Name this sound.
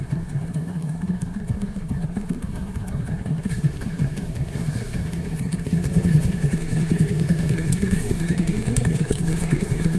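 boat engine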